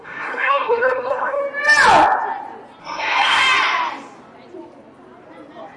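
A young child's voice through a microphone and loudspeaker, in three short phrases, the loudest about one and a half seconds in with a sharp pop on the microphone.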